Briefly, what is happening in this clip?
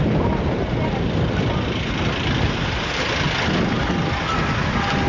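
City street traffic: buses and cars running past, with wind rumbling on a handheld microphone that is being carried at a run.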